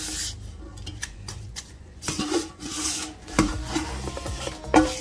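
A gloved hand scraping and rubbing marinated oxtail pieces out of a metal mixing bowl into a plastic container, with stretches of wet rubbing and scraping. The metal bowl knocks against the container several times, most sharply near the end.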